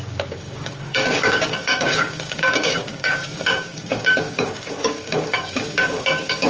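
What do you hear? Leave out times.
Chopped onion dropped into hot oil in an aluminium pot.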